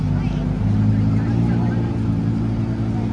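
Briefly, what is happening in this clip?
Nissan GT-R and Lamborghini Huracán EVO V10 engines running steadily at the drag-strip start line.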